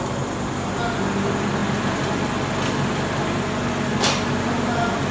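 Oxygen-fed ozone generator running, a steady low electrical hum, with a brief click about four seconds in.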